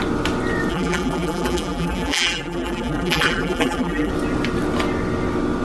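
Lobster tail shell clicking as the raw meat is worked up and out of it by hand. There is one sharp snap about two seconds in and two smaller clicks a second later, over a steady background hum.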